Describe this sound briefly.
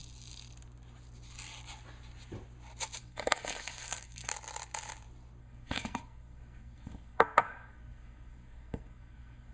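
Spindle-and-ram tooling and small plastic parts handled on a wooden workbench.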